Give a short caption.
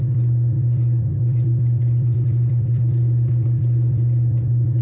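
Reef aquarium's pumps and filtration running: a steady low hum with a fainter, higher hum above it.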